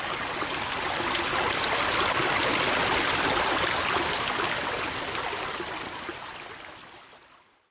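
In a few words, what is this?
stream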